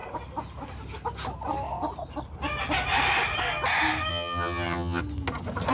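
Backyard chickens clucking, with a rooster crowing for about two seconds near the middle.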